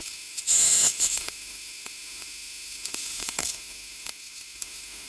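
A short, loud burst of hiss about half a second in, a weaker one a little past the middle, and scattered light clicks and ticks.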